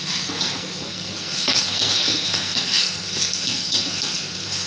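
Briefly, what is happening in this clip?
Aloo paratha frying in ghee on a hot tawa.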